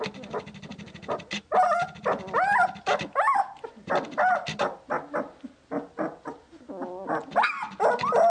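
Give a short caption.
A litter of two-week-old Tibetan Mastiff puppies crying, many short high whines and squeals overlapping one another.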